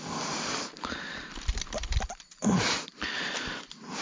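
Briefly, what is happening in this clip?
A person's breathing and huffing close to the microphone: several irregular noisy breaths, some sharp.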